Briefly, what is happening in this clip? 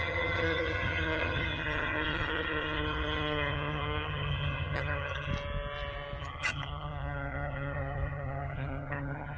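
O.S. Max .50 two-stroke glow engine of a radio-controlled Extra 300S model plane in flight: a steady buzzing drone whose pitch slowly falls and rises several times as the plane flies its passes, over a low rumble.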